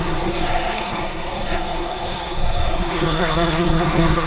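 DJI Phantom 4 quadcopter hovering, its four brushless motors and propellers giving a steady whine. The pitch dips and recovers twice near the start.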